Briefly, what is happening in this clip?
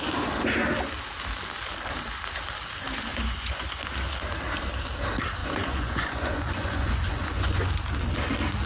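Meat sizzling on a wire grill rack over glowing charcoal: a steady faint hiss with small ticks.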